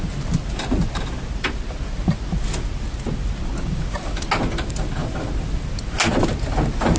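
Light rustling and scattered knocks from handling around a wooden rabbit nest box lined with hay, with one sharp knock about six seconds in.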